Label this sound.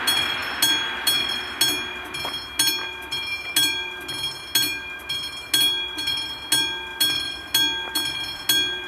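crossing bell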